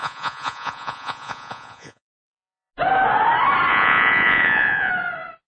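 A rapid laugh, about six pulses a second, tapering off about two seconds in. After a short silence comes a loud, long scream that rises briefly, slides down in pitch and cuts off near the end.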